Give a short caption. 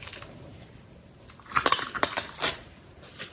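Glossy slime mixed with clay and foam beads being folded, pressed and squeezed by hand in a glass dish: irregular sticky crackling and popping.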